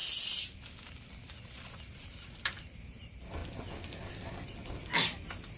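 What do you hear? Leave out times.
A woven bamboo hand fan flapping over a charcoal grill to fan the coals into flame, with three loud, short whooshes and a sharp click.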